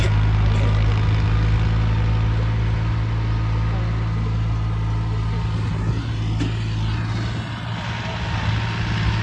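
New Holland tractor's diesel engine running steadily under load as it pulls a ridging implement through sandy soil, fading somewhat near the end as the tractor draws away.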